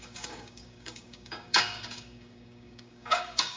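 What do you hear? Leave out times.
A few sharp knocks and clatters of metal tools being handled on a steel welding table.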